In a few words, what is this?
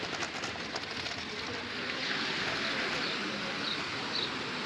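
bird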